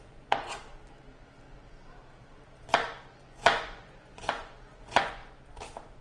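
Kitchen knife dicing an onion on a cutting board: separate knife strikes on the board, one just under half a second in, then a steady run of about one every three quarters of a second from about two and a half seconds in.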